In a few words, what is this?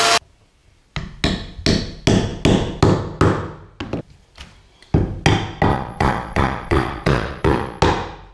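joiner and mallet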